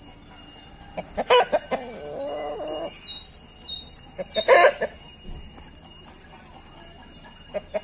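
Chickens clucking, with two louder sharp calls, one about one and a half seconds in and one nearly five seconds in, and a few short high chirps between them.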